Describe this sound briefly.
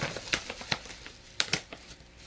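Plastic crinkling and crackling with many sharp little clicks as the toy's packaging is handled.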